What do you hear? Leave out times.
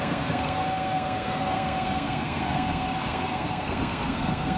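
Gleaner S98 combine harvester running steadily while harvesting corn: a constant low rumble with a steady high whine over it.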